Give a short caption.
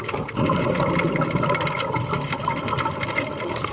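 Underwater scuba breathing.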